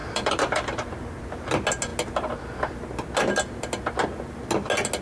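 Open-end 10 mm wrench clicking and clinking against a factory roof-rail nut as it is worked loose a little at a time, in short irregular clusters of sharp metal clicks about every second or so.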